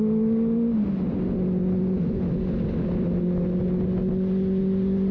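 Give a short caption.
Benelli 600i's four-cylinder engine pulling under acceleration.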